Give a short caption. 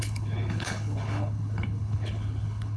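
A small hand zester cutting a strip of peel from a lemon: quiet scraping and a few small clicks.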